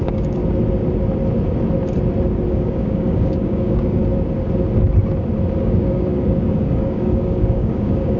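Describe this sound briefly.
Cabin noise of an Airbus A321-200 taxiing on the ground: a steady hum and rumble of the engines at idle, with two strong held tones. A few light clicks sound now and then.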